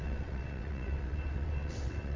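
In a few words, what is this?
train horn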